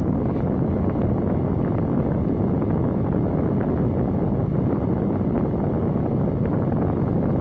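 Steady car-cabin noise: an even low rumble with hiss, no pauses or changes.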